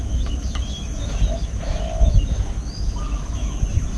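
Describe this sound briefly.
Birds calling outdoors.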